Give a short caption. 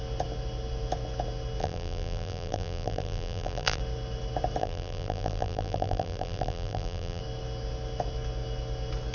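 Small plastic clicks of an aircraft engine monitor's front-panel push-buttons being pressed one at a time.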